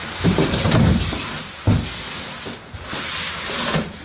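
Foam-wrapped e-bike being lifted out of its cardboard shipping box: cardboard and packing scraping and rustling, with a few thumps, the loudest about half a second in.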